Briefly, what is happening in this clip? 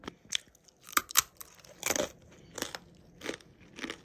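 Crunching on dry, uncooked instant ramen noodles eaten as a snack: a run of sharp, irregular crunches and chewing.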